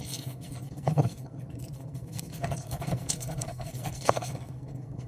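Knife sawing through grilled tomahawk steak against a plastic cutting board: faint scraping strokes, the clearest about a second in and again just past four seconds, over a steady low hum.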